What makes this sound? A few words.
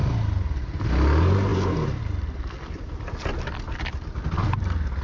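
motorcycle engine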